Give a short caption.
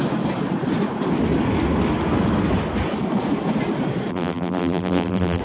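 Ballast train's empty hopper wagons rolling steadily past on the rails, with wind buffeting the microphone.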